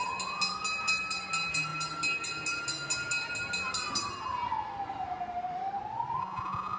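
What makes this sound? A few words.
fire truck siren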